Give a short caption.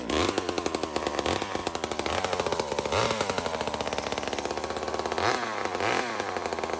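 Homelite XL76 two-stroke chainsaw being started.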